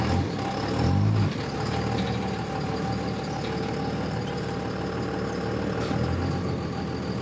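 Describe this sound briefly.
A vehicle engine running steadily at idle.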